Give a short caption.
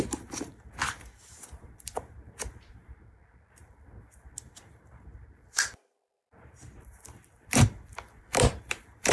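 Thick slime being stretched, folded and pressed by hand, giving sharp crackling pops and tearing sounds in uneven clusters.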